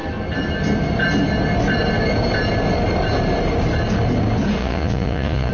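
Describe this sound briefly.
Norfolk Southern SD70-series diesel locomotive in street running, its horn sounding almost without a break over the engine's low rumble.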